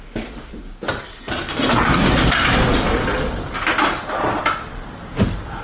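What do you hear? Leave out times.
Sounds of a person moving about a room: scattered light clicks and knocks.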